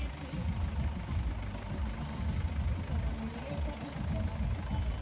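Swaraj tractor's diesel engine running, a low, uneven rumble.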